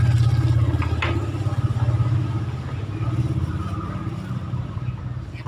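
An engine running close by with a steady low pulse, fading away over a few seconds; a single sharp click sounds about a second in.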